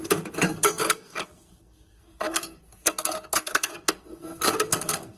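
Steel hitch parts and chains clanking and rattling as they are handled. The clatter comes in several bursts with short pauses between them.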